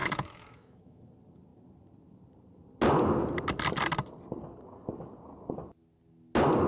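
A 6.5 Creedmoor bolt-action precision rifle: a quick run of metallic clacks as the bolt is worked, then two loud rifle shots, each with a long rolling echo down the range.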